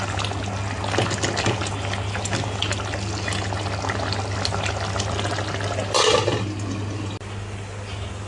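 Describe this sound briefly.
Water running steadily over a constant low hum.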